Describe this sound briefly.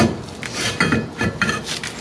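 Brake drum on a 2000 Jeep Wrangler TJ scraping and rubbing as it is twisted and pushed by hand over the new brake shoes, in a series of short, irregular scrapes with a few sharper knocks. It is a tight fit and is not yet sliding on freely.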